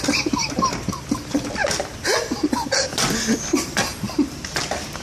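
Small dog whimpering in short high cries, mixed with quick clicks and scratches of its claws against a screen door. The sounds stop shortly before the end.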